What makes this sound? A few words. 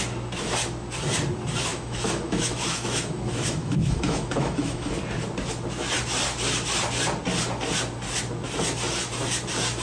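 rubbing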